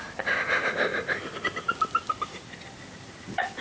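A girl's breathless laughter: a breathy run of short, high, squeaky notes that fades out, followed near the end by two short, sharp, louder bursts.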